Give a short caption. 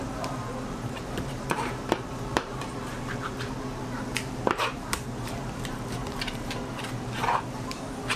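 Metal knife blade tapping and scraping against a plastic cutting board and a metal frame as fish-cake paste is spread and cut: irregular sharp clicks and clacks over a steady low machine hum.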